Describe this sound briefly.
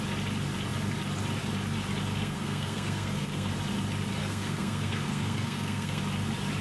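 Chicken deep-frying in a wok of hot oil, sizzling steadily over a loud, steady low machine hum.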